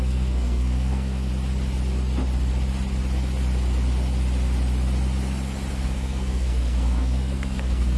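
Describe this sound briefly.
Caterpillar 336D excavator's six-cylinder diesel engine running steadily under working load close up.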